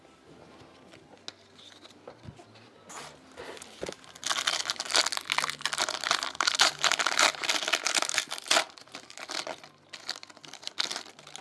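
Foil trading-card pack wrapper crinkling as it is opened and handled, loudest for about four seconds in the middle, with a shorter spell of rustling near the end.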